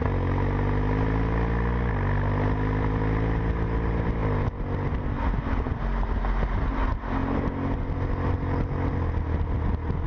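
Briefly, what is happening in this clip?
Porsche 991 Turbo S twin-turbo flat-six through a Sharkwerks exhaust, recorded at the tailpipes, with the exhaust not in Sport or Sport Plus mode. The car accelerates.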